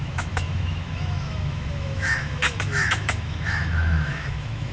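A crow cawing three times, short harsh calls with the last one drawn out longer, with a few sharp clicks around them.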